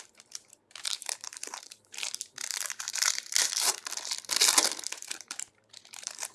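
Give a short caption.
Foil baseball-card pack wrappers being torn open and crinkled by hand, in repeated bursts of crackling with short pauses between.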